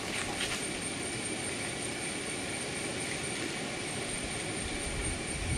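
Steady jungle background: an even hiss with a constant high-pitched whine and a fainter, lower steady tone beneath it.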